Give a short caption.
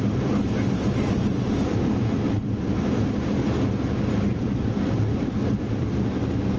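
Steady, loud rushing noise inside an airliner's cockpit on an instrument approach: the airflow over the nose and the engine noise, unchanging throughout.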